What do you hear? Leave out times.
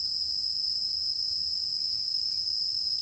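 Loud, steady, high-pitched insect chorus that drones without a break.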